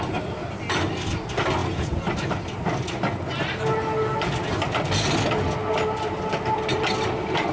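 Steam locomotive K 92 under way, heard from the wagon just behind it: a steady rumble of running gear with repeated short knocks of the wheels on the rails. About three and a half seconds in, a steady squealing tone joins and holds.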